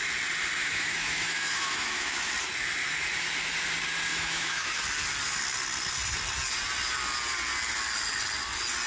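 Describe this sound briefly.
Electric angle grinder cutting into the mortar joint of a concrete block wall.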